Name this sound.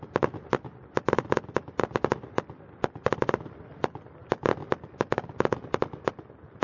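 fireworks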